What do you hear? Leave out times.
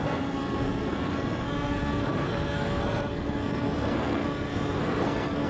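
Volantex Ranger EX 757-3 RC plane's brushless outrunner motor and propeller droning steadily in flight, recorded on board, with heavy wind rush on the microphone.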